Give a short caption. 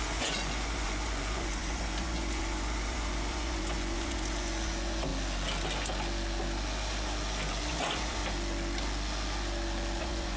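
JCB backhoe loader's diesel engine running steadily under digging load, with scattered sharp knocks and cracks as the backhoe bucket tears into tree stumps, roots and soil.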